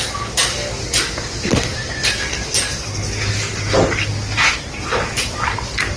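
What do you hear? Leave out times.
A person chewing a mouthful of deep-fried fish.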